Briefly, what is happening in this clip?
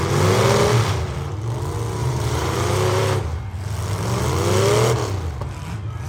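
Demolition derby car engines running, with one revving up and down several times over a steady low engine drone.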